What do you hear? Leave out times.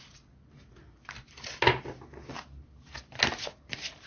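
A deck of oracle cards being shuffled and handled by hand over a table: irregular soft card slaps and swishes.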